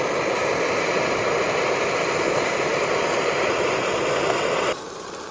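Canister backpacking stove burner running with a steady, even roar. It starts and stops abruptly.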